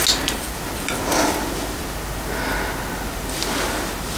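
A lipstick case being opened: a sharp click as the cap comes off, then a few small clicks of handling. After that comes a faint soft rubbing as the lipstick is swatched on the back of a hand.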